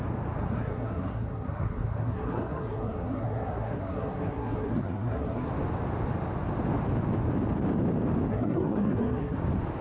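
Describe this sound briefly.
Motor scooter engine running steadily at cruising speed, with road and wind noise on the microphone.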